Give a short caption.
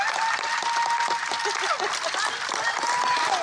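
Audience applauding: many hands clapping.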